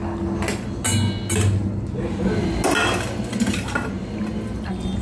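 Steel cooking pot clinking against a stainless-steel mesh strainer and bowl as boiled vermicelli and its water are tipped in to drain. A few sharp metallic clinks, the loudest about three seconds in.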